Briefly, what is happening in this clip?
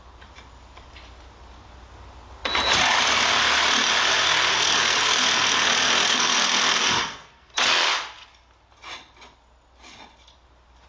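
DeWalt cordless reciprocating saw cutting through a Humminbird Mega 360 transducer shaft to shorten it, running in loud stop-start bursts.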